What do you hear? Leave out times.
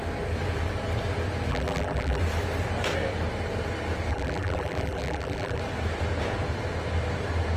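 Steady low mechanical hum with a constant noisy rush, the running drone of commercial kitchen machinery, with a couple of faint clicks.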